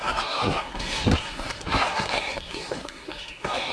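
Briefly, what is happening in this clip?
A runner's footfalls on a dirt forest path covered with dry leaves, at a slow jog, with the runner's hard breathing rising and falling between the steps.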